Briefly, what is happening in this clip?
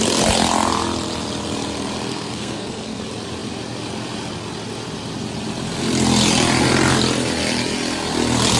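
Dirt-track race cars lapping the oval.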